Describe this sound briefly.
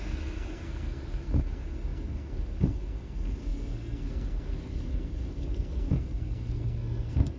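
Low rumble of a vehicle and its tyres crawling over a snow-packed highway, heard from inside the cab, with scattered small clicks and knocks.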